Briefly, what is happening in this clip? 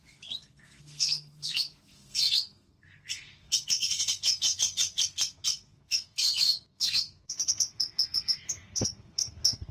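Lovebirds calling with sharp, high chirps.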